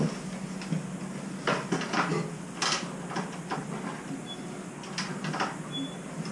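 Light clicks and knocks, about half a dozen scattered over several seconds, from a trials motorcycle being handled while its engine is not running.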